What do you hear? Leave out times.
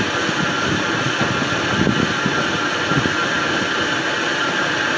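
A tractor pulling a no-till row-crop planter through stubble, with steady mechanical running and the rattle of the planter's row units and drive chains.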